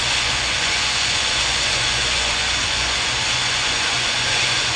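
Steady rush of water from a FlowRider sheet-wave machine, a thin sheet of water pumped up over the ride surface, with a low steady hum underneath.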